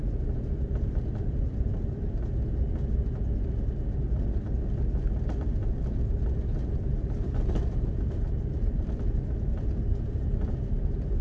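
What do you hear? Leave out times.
Cabin noise inside an Airbus A330-300 airliner.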